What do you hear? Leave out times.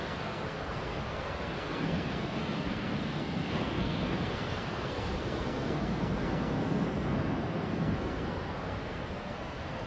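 Ocean surf breaking on a sandy beach.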